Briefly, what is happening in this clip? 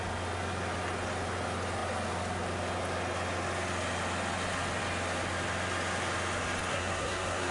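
Tractor engine running steadily under load while pulling a two-bottom plow through sod, a constant low hum with no change in speed.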